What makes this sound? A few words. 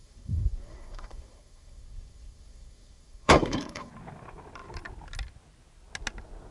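rifle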